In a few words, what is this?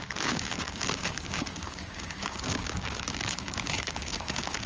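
chip packet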